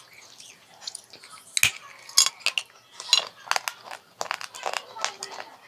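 Baked clay (terracotta pot pieces) being bitten and chewed: an irregular run of sharp, dry crunches starting about two seconds in, the loudest near the start of the run.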